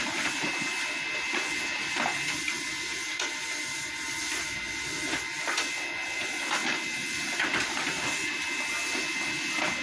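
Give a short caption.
Canon laser printer running continuously, feeding and printing one page after another. It makes a steady mechanical whir under a constant high whine.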